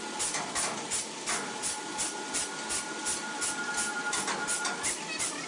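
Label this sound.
sawmill machinery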